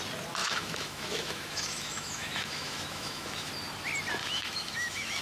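A heavy thump as a suitcase is set down on the pavement, then a second knock about a second later, with birds chirping now and then.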